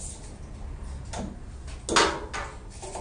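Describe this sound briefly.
Metal hand tools clinking and rattling as a ratchet and spark plug socket are handled to take the spark plug out of a small lawn mower engine.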